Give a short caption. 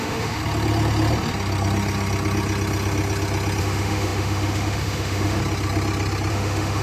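Steady engine-idling sound, a low even hum of the kind played by a toy excavator's sound unit or laid over as an effect.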